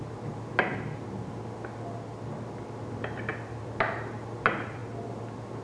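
Metal fork clinking against a plate while cutting pancakes: three sharp clinks with a short ring, about half a second in, then two close together near the end, with a few lighter ticks just before them. A steady low hum lies underneath.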